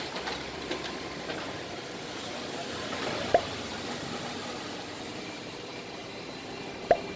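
A shopping trolley rolling and rattling over a hard floor, over a steady hum of background noise, with a sharp knock about three and a half seconds in and another near the end.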